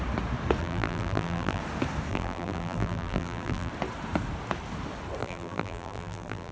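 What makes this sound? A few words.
footsteps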